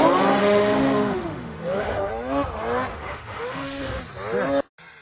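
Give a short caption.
Snowmobile engine revving hard, its pitch climbing and dropping again and again as the throttle is worked.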